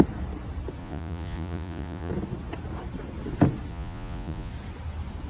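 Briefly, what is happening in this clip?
Cardboard box being torn open by hand: rustling and tearing of the lid.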